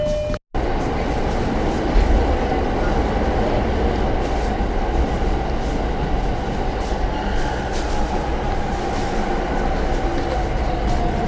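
Joetsu Line local train running at speed through a tunnel, heard from inside the carriage: a steady low rumble with faint wheel clicks. A faint falling whine comes in near the end. The sound cuts out for a moment about half a second in.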